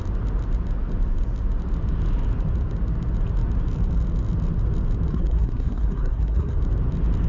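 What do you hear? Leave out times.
Steady low rumble of a car driving along a paved road: engine and tyre noise at a constant cruising speed.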